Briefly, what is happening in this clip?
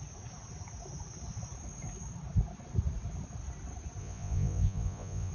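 A summer insect chorus giving a steady, unbroken high-pitched buzz, with a low rumble of light wind on the microphone.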